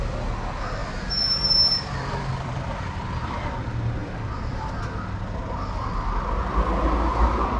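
Road traffic: a vehicle engine running low and steady, with a brief thin high-pitched squeal about a second in, and the traffic growing louder near the end.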